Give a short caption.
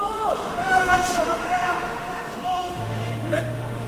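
Voices calling out in a fight arena, heard at a distance.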